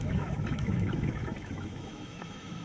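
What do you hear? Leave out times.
Scuba diver breathing through a regulator underwater: two long bursts of exhaled bubbles gurgling.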